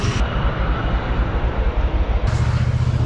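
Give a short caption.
Motorcycle engine running under way, with a throbbing low note and a steady rush of wind noise on the mic.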